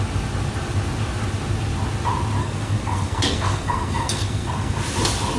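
Gas wok range running with a steady low roar, a metal ladle clinking sharply against a wok twice past the middle, and a sizzling hiss of food frying that swells near the end as a wok is stirred over the flame.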